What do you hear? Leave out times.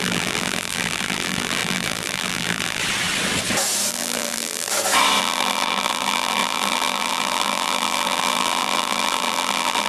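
Compressed-air spray gun hissing as wood finish is sprayed.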